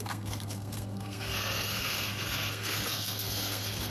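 Aluminum foil crinkling and rustling as a fish is wrapped in it, louder from about one and a half seconds in. A steady low hum runs underneath.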